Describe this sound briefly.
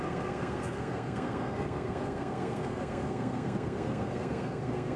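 Victorian Railways T-class diesel-electric locomotives running, a steady engine drone with several held tones.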